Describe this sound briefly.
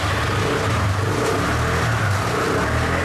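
Small carburetted four-stroke scooter engine running, its pitch rising and falling slightly as it is revved a little.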